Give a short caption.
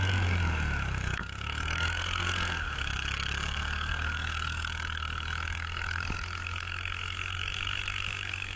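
ATV with rear half-track units running and driving off across packed snow.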